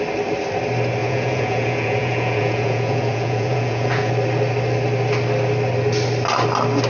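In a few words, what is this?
cooking pot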